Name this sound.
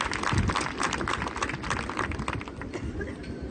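claps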